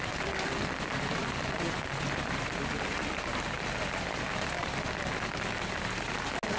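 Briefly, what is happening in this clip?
Steady rain falling.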